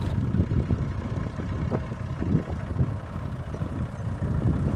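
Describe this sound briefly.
Massey Ferguson tractor's diesel engine running under load as it pulls a plough through the soil.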